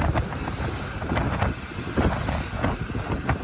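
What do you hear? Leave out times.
A vehicle on the move, its rumble mixed with wind rushing over the microphone and frequent irregular knocks and rattles.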